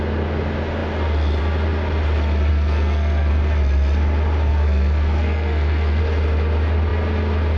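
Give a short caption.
Prentice 210E knuckleboom log loader working, its diesel engine giving a steady low drone as the boom and grapple handle logs.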